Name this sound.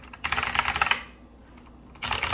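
mechanical keyboard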